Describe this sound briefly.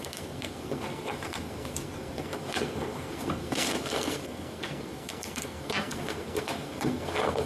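Hands scrunching a damp cotton T-shirt into a bundle and wrapping rubber bands around it: faint, irregular small snaps and clicks with soft fabric rustling.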